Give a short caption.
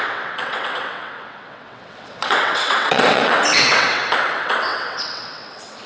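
Table tennis ball clicking off rackets and the table in several bursts of quick, sharp taps with a ringing edge.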